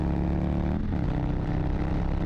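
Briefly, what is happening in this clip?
Harley-Davidson Street Bob's Milwaukee-Eight 114 V-twin with a stage 2 cam upgrade, pulling hard under acceleration.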